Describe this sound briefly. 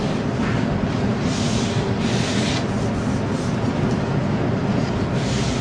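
Hand sanding with an abrasive sanding sponge, scuff-sanding a dried vinyl sealer coat on a wooden drawer front.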